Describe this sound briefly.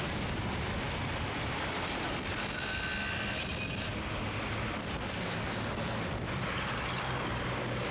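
Riding on a motorbike through city traffic: steady wind and road noise over a low engine rumble. Vehicle horns sound several times.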